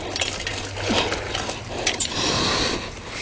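Rapid clicks and scrapes of hands rummaging in a wet container, over a steady low rumble.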